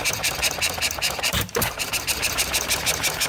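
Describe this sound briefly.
Ajax sideshaft hit-and-miss engine running on its governor.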